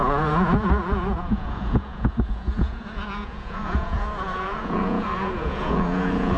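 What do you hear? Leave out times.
125 cc two-stroke motocross bike engine, heard onboard while riding, revving up and falling back again and again. Rumble and sharp knocks run under it.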